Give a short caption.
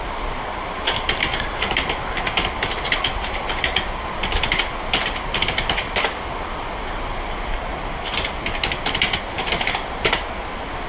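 Typing on a computer keyboard: two short runs of keystrokes.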